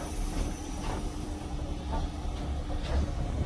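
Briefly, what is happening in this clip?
Southern Railway U-class 2-6-0 steam locomotive 31806 and its train rolling slowly into a platform. A steady low hum runs through most of it.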